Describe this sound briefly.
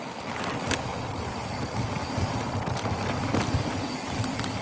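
Mountain bike riding down a dry dirt trail: a steady rush of knobby tyres rolling over loose dirt and gravel, with wind noise and scattered sharp clicks and knocks from the bike jolting over the ground.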